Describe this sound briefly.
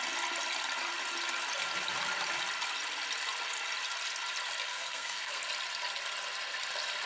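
Toilet tank refilling: water hissing steadily through the fill valve and refill tube into the tank of a 1974 Kohler Cayuga toilet.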